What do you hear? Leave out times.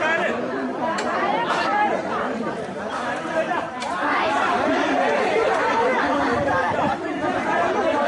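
A crowd of onlookers talking and calling out over one another in a continuous hubbub of voices.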